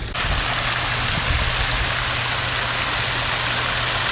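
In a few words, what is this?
waterfall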